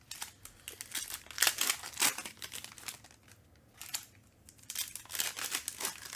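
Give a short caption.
Foil trading-card pack wrappers being torn open and crinkled by hand, with cards slid out and sorted onto a stack: irregular bursts of crinkling and rustling.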